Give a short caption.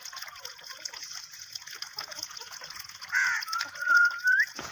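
Water trickling steadily from a pipe into a pit.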